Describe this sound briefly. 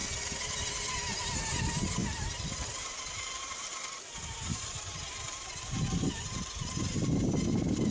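Electric drive motor and gears of a radio-controlled scale crawler whining as it drives through mud, the pitch wavering with the throttle.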